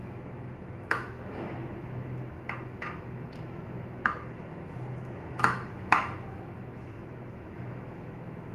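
Knife blade clinking against the bottom of a glass baking dish as it cuts down through set custard pudding: about six sharp clinks at irregular intervals, the loudest two close together a little past the middle, over a low steady hum.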